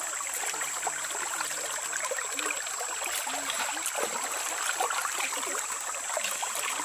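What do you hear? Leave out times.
Shallow stream running, with irregular splashing and trickling as hands work in the water washing fish.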